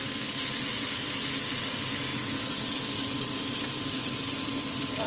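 Breaded schnitzels frying in oil in a nonstick pan, a steady sizzle.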